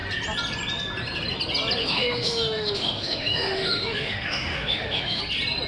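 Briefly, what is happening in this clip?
Several caged white-rumped shamas singing at once, a dense, unbroken jumble of rapid, varied whistled phrases and trills with no pause.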